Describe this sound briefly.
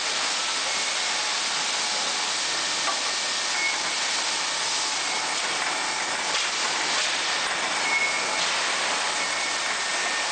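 Steady, loud hissing din of a steel rebar mill's counting and bundling line as steel bars run into the collecting pocket.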